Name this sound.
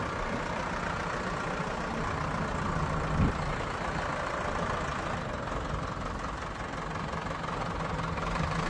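diesel engine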